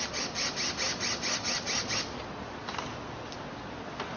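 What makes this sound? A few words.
cordless drill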